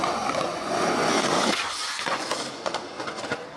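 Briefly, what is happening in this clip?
Skateboard wheels rolling loudly over rough, gritty asphalt, broken by several sharp clacks from the board.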